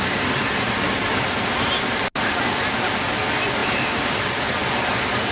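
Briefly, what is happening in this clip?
Steady hiss of outdoor ambience on a cricket field, with faint distant voices in it.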